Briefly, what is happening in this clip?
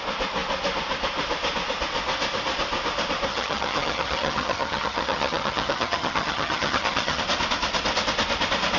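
Bulleid unrebuilt Battle of Britain Pacific three-cylinder steam locomotive working hard with a goods train.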